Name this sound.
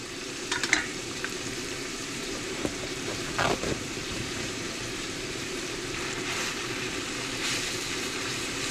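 frying pan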